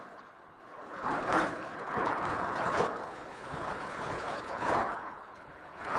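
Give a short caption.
Road traffic.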